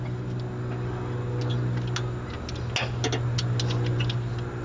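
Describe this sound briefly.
Scattered clicks and light metal knocks from a ratcheting spanner working the alternator's rear lower mounting bolt, over a steady low hum.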